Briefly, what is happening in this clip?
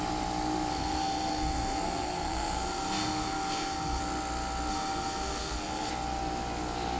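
Steady electric hum of aquarium air pumps running continuously, holding several even tones without change.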